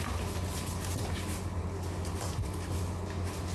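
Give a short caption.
Yorkshire terrier puppies moving about on newspaper, the paper rustling with scattered small clicks and scratches, over a steady low hum.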